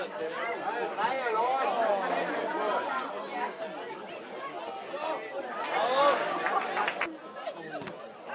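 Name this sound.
crowd chatter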